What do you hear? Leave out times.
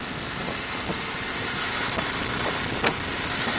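A vehicle's engine running and its tyres on the road while it drives slowly, heard steadily.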